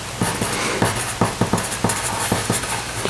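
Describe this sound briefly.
Pencil writing on paper: a run of faint, quick, irregular scratching strokes as a few words are written out by hand.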